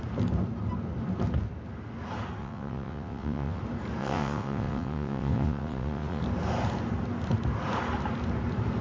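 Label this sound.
car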